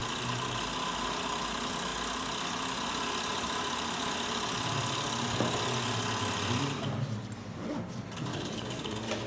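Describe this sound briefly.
Small variable-speed electric motor of a string-vibration exciter running with a steady mechanical hum.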